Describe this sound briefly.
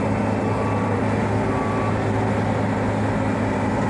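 New Holland CR 6080 combine harvester running while harvesting oats.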